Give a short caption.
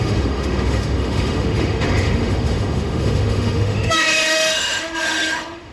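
A Thai railway track-maintenance vehicle (RBN 045) and the van it tows passing close by, its engine running steadily and the wheels clattering over the rail joints.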